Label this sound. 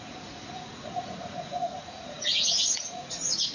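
animal calls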